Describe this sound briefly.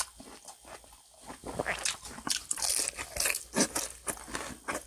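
Close-up crunching and chewing of crispy fried food in the mouth, a dense run of sharp crackling bites.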